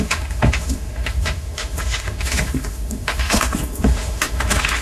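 Soft putty being pressed and squeezed by fingers, giving irregular small sticky clicks and crackles.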